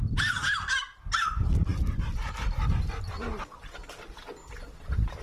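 A dog whining with high, wavering cries in the first second or so, then mostly heavy low rumbling noise on the microphone.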